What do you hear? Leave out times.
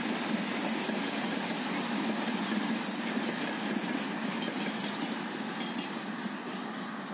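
Freight train tank wagons rolling past.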